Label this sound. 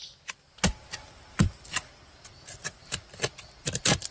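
digging tool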